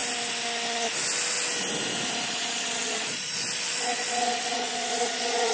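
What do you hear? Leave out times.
Angle grinder carving into wood, its motor whining at a steady pitch over a dense abrasive hiss.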